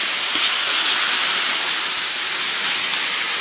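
Steady hiss of small hard snow pellets (graupel) falling through the woods.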